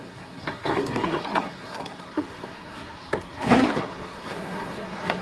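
Light knocks and bumps on a hollow plastic toy easel as a toddler crawls under and into it. The loudest is a thump about two-thirds of the way through.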